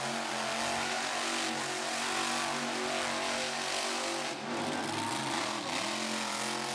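Engines of winged dirt-track sprint cars running on the track: a steady engine drone whose pitch dips and then rises again about four and a half seconds in.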